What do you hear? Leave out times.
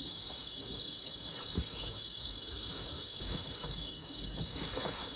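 Insects chirring in a steady, high, unbroken drone, with faint soft clicks of hand-eating now and then.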